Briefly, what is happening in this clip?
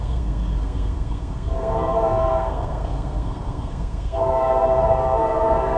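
Locomotive air horn sounding three blasts.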